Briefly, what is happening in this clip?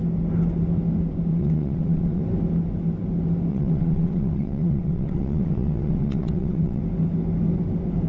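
Steady cabin noise of a Boeing 737-900ER, its CFM56-7B engines at idle while it lines up for take-off, dominated by a low hum that holds one pitch.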